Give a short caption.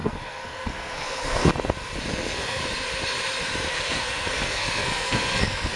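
Class 390 Pendolino electric train passing at speed.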